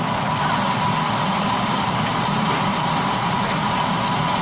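Steady kitchen noise at the stove: a range hood fan's hum and rush, with a pan of fried rice sizzling on the gas burner and a thin steady whine.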